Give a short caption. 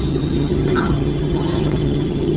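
Hands mixing boiled potato pieces with arrowroot in a steel pan: a few soft, brief scrapes and brushes against the pan over a steady low hum.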